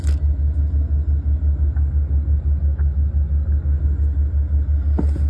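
An engine idling with a steady low throb that pulses about six or seven times a second, with a few light clicks near the end.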